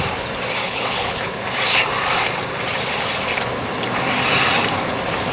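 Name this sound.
paddle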